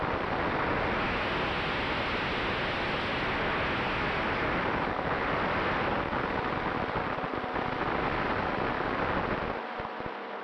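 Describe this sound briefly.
Wind rushing and buffeting over the microphone of a camera riding on a flying RC warbird, with the steady whine of its Cobra brushless electric motor and propeller underneath. The low buffeting eases for short spells now and then.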